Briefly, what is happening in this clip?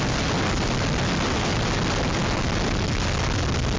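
Harley-Davidson V-twin motorcycle engine running steadily at cruising speed, heard from on the bike with wind rushing over the microphone.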